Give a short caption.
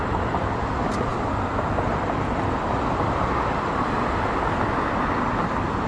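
Road traffic.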